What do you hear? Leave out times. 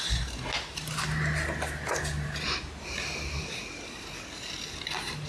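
Scissors cutting through thin printed card: a handful of separate snips with pauses between them.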